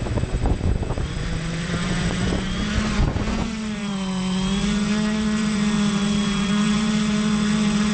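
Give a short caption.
A small drone's electric motors and propellers spin up and lift off, making a loud steady buzz.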